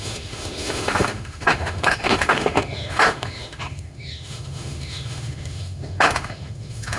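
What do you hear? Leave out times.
Round stones knocking against each other and against plastic toy truck beds as they are picked up and set in: irregular sharp clacks, some in quick clusters.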